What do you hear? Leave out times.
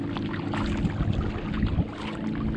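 Kayak paddling on lake water: the paddle dipping, splashing and dripping again and again.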